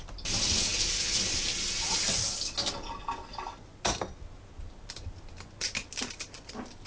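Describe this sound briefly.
Kitchen food prep.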